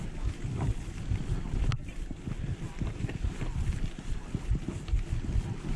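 Wind buffeting a mountain bike's on-board camera microphone as the bike rolls over a dirt singletrack, a constant low rumble with irregular surges. One sharp knock from the bike about two seconds in.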